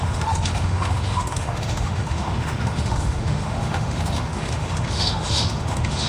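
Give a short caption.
Small fountain jet in a terracotta birdbath, water splashing and trickling steadily back into the basin.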